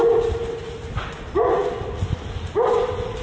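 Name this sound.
dog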